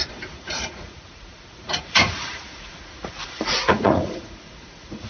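Hands working inside a gas furnace's burner compartment: a couple of short rubbing scrapes, then scattered sharp metal clicks and knocks, two of them louder, as the cleaned flame sensor and parts are fitted back.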